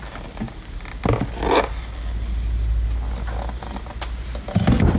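Gold foil paperboard eyelash box being handled: brief scraping and rubbing, then a few sharp knocks near the end, the loudest about four and a half seconds in.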